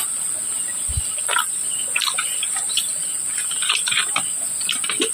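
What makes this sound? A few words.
chewing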